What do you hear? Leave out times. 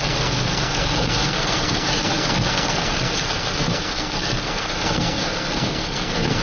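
Rain falling on a car's windshield and roof, heard from inside the car.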